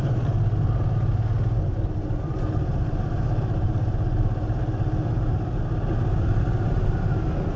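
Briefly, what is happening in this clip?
Motorcycle engine running steadily on a slow ride, a low continuous drone.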